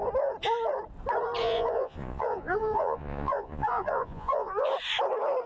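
Several hounds baying, yipping and whining excitedly at a ringtail cat caught in a wire cage trap: overlapping calls whose pitch bends up and down, one after another without a pause.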